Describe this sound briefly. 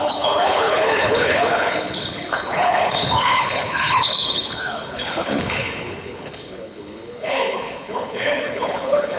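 Echoing gymnasium game sound: many overlapping voices of spectators and players calling out, with a basketball bouncing on the hardwood floor.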